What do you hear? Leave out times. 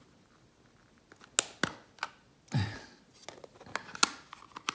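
Handling noise from a small filter case being worked open: scattered sharp clicks and short scraping, rustling bursts with quiet gaps between them.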